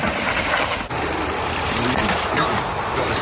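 Mountain bike descending a steep dirt trail: tyres rolling over soil and roots, with a few short knocks. It grows louder near the end as the rider comes closer.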